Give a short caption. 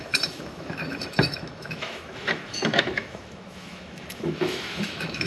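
Small steel bolts, lock washers and T-nuts clinking and scraping against a steel L-bracket as they are fitted and threaded in by hand, with irregular clicks and light knocks of the bracket being handled on a tabletop.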